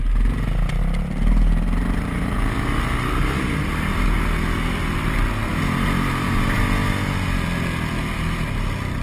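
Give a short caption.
Yamaha WR450F single-cylinder four-stroke dirt bike engine running under way, its pitch rising and falling with the throttle.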